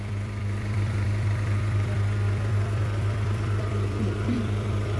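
A flatbed delivery truck's engine idling with a steady, even hum.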